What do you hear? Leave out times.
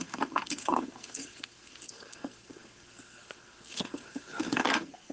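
Scattered light clicks, taps and rustles of hands and small tools working wool and thread on a fly-tying vise and bench.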